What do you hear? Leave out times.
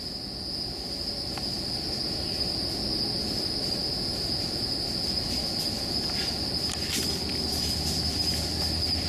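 A steady, unbroken high-pitched insect trill, likely crickets, with occasional faint snaps and rustles scattered through it.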